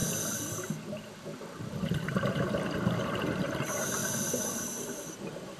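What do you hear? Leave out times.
Scuba diver breathing through a regulator, recorded underwater through the camera housing.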